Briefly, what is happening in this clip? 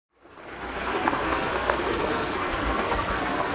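Shallow mountain stream running over rocks.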